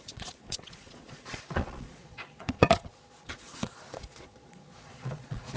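Camera handling noise: scattered clicks, knocks and rustles as the camera is handled and set in place, with a person moving about close to it. The loudest knock comes about three seconds in.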